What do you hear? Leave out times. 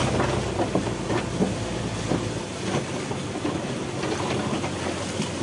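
Engine of a motorized outrigger fishing boat running steadily under way, with wind and rushing water over it.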